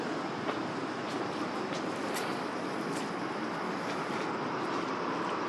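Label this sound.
ambience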